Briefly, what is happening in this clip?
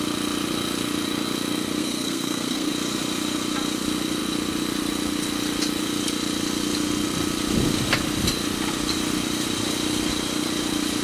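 An engine running steadily at idle, a constant unchanging drone, with a few soft low thumps.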